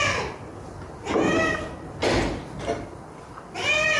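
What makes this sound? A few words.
cat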